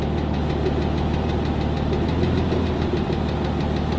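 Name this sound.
car engine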